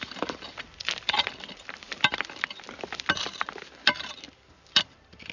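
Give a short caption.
Hand pick digging into dry, stony soil: repeated strikes and scraping, with stones clinking against each other.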